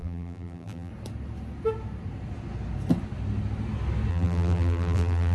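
A car passing by, its engine and tyre noise swelling steadily louder through the second half, with a few faint clicks.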